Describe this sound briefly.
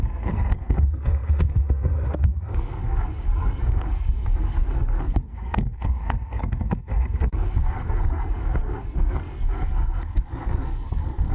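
Wind blasting a board-mounted action camera's microphone while a planing windsurf board rushes over the water, throwing spray, with frequent knocks as the board hits the chop.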